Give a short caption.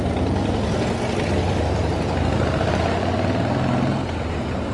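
Motorcycle engine running on the move, its pitch rising and falling several times as the throttle opens and closes and gears change.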